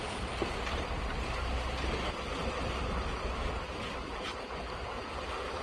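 Wind buffeting the microphone over the wash of the sea and a low rumble from the boat, steady throughout and easing a little in the second half.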